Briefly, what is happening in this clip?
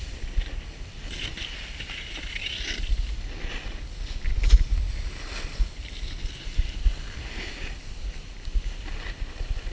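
Snowboard edge hissing and scraping over snow in uneven swells as the board turns down the slope, with a low rumble now and then.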